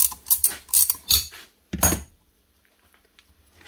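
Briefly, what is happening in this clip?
Ratchet spanner clicking as it works a bolt loose on the front end of a Bosch GSH 27 breaker: a few scattered clicks.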